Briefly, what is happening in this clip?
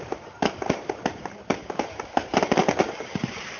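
Fireworks bursting in quick succession.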